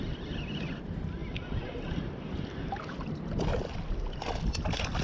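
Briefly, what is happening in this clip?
Seawater sloshing and splashing around a wader fighting a hooked fish, with wind buffeting the microphone.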